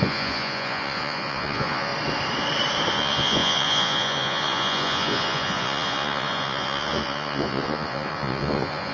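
Rockwell B-1B Lancer's four turbofan jet engines running at taxi power as the bomber rolls along the taxiway: a steady jet roar with a high whine that swells in the middle and then eases off.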